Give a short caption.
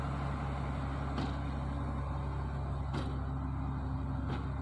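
Heavy diesel engine running steadily at one constant speed, a deep even drone.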